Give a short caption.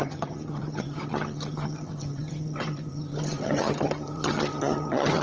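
Irregular scrapes, knocks and rustles of a roofer shifting on a plywood roof deck and prying off a last piece of old roofing, over a steady low hum.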